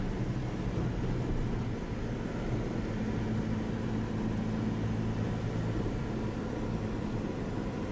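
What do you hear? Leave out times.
A road vehicle's engine running steadily with road noise, heard from inside the cabin while driving.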